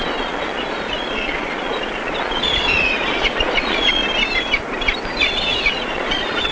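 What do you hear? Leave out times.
A flock of gulls calling, many short overlapping cries over a steady rushing background noise.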